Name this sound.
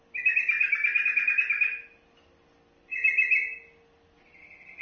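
bulbul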